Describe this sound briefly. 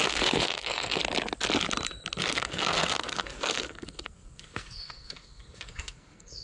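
Plastic lolly packet crinkling loudly as it is handled and pulled open.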